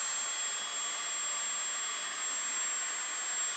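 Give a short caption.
Loud, steady machine noise from work going on behind the layout.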